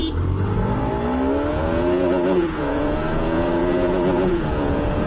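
Single-cylinder motorcycle engine accelerating hard from a standing start, the revs climbing, then dropping at a gear change about two and a half seconds in and again near the end. A brief horn toot sounds right at the start.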